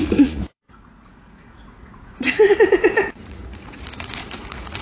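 A brief voice, then faint crinkling and ticking of a plastic bag as a cat paws at it.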